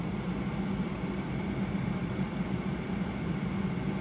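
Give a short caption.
Steady hum of a car and street traffic heard from inside the car's cabin.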